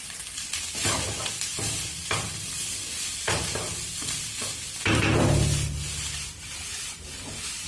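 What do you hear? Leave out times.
Egg fried rice sizzling in a frying pan while it is stirred and tossed with a wooden spatula, with scrapes and knocks against the pan.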